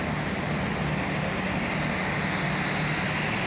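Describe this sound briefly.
City street traffic noise: a steady low engine drone from vehicles.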